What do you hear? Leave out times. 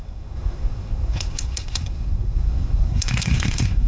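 Airsoft rifle firing three quick strings of sharp, clicking shots.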